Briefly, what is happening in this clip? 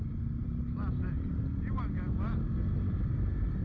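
Enduro motorcycle engine heard from the rider's own bike, rising and falling in pitch as the throttle is worked along a trail.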